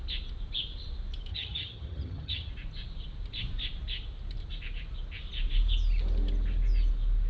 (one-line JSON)
{"title": "清水村, Nangan Township - Birdsong", "date": "2014-10-14 14:52:00", "description": "Birdsong\nBinaural recordings\nSony PCM D100+ Soundman OKM II", "latitude": "26.15", "longitude": "119.94", "altitude": "55", "timezone": "Asia/Taipei"}